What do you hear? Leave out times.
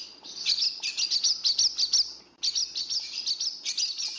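Swallow twittering.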